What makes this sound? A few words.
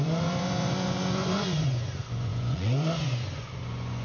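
motorcycle engine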